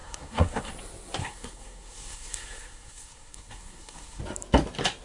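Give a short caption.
Overhead wall cabinet doors in a camper van being pressed and lifted open one after another, the catches clicking and the doors knocking.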